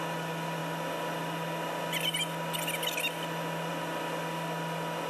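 Cab noise of a 20-tonne rough-terrain crane, its engine and hydraulics played at five times speed as a steady high whine, with a few brief squeaky chirps about two to three seconds in. Near the end it cuts to a deeper, louder hum at normal speed.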